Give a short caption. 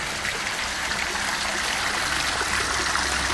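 Garden fountain and rock cascade running: a steady splashing trickle of water falling into a small pond.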